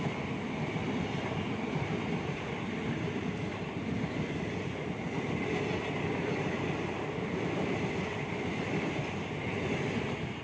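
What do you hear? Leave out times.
WAP-7 electric locomotive and its passenger coaches passing at speed.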